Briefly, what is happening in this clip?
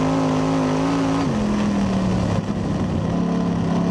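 Late model race car's V8 engine heard from inside the cockpit during racing laps.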